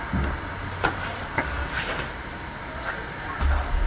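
A few faint, scattered clicks and taps of a hand handling equipment on a desk, over a steady low hum and hiss.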